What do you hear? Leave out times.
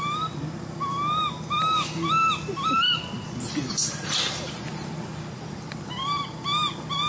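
Infant long-tailed macaque crying.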